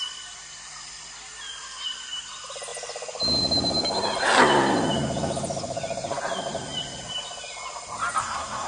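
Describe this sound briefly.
Superb lyrebird singing through a TV speaker.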